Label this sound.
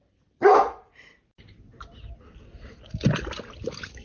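dog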